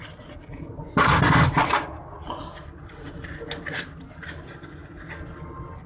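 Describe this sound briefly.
Stainless-steel spoons, strainers and a ladle clattering against each other and the steel sink as they are washed by hand, in about five short bursts with quiet between.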